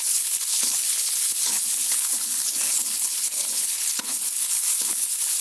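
Shrimp, sliced onion, garlic and ginger sizzling steadily in hot oil in a wok, with the repeated clicks and scrapes of a metal spatula stirring them.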